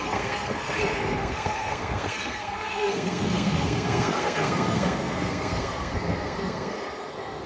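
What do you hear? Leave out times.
A freight train passes through at speed.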